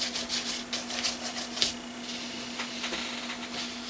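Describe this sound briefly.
Paint being rubbed and spread across a paper art-journal page.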